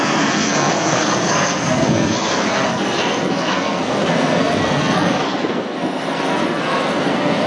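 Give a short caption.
Airbus A321-211's CFM56 jet engines running as the airliner rolls out after landing, a steady loud rush of engine noise.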